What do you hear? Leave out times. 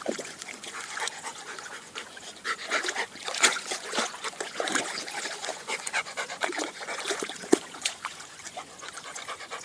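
Yellow Labrador retriever panting while wading and splashing through shallow pond water, with many sharp cracks and snaps as it bites and mouths a wooden branch.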